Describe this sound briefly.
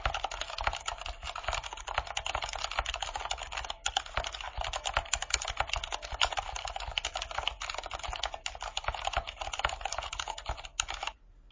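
Typing on a Durgod Venus 60% mechanical keyboard with Cherry MX Silent Red linear switches.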